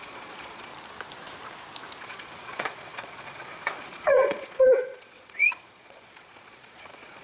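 Steady patter of rain on the plastic tarp covering the ring mat, broken about halfway through by three short, loud yelps.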